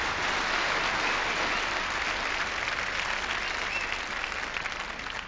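Audience applauding, a dense steady clapping that fades away over the last second or so.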